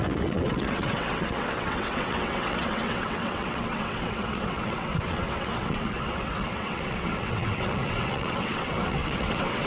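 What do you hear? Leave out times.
Car tyres hissing on a rain-soaked road, heard from a moving car.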